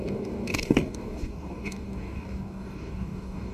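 Two quick, sharp knocks about half a second in, from a fishing rod being handled and set down on a plastic kayak. Under them runs a steady low rumble with a faint steady hum.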